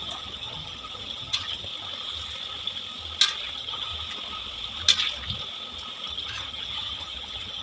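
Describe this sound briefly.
Hot oil sizzling in a steady hiss as diced vegetables deep-fry in a wok, with occasional sharp taps of a metal spatula against the wok.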